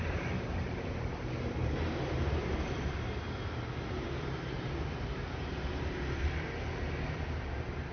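Vehicle noise: a steady low engine rumble with a hiss over it, coming in suddenly at the start.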